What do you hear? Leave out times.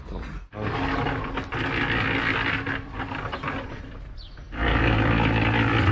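Small 120-litre electric concrete mixer running, its drum turning over boiled meat and stale baked goods with a steady motor hum and a tumbling, rattling wash.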